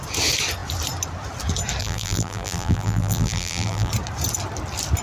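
Footsteps and rustling through grass, leaf litter and twigs, with a few louder brushing rustles and a low rumble of wind and handling on the microphone.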